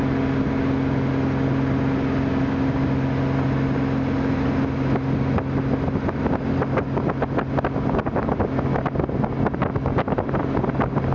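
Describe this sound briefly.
Motorboat engine running steadily at towing speed, a constant low drone, with wind on the microphone and the rush of water.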